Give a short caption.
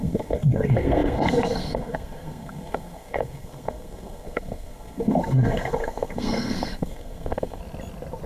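Scuba regulator exhaust underwater.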